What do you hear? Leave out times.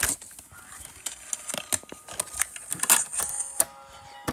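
Handling noise of a DVD and its plastic case: irregular plastic clicks and knocks with rustling as the disc is taken out and set onto the spindle of a portable DVD player.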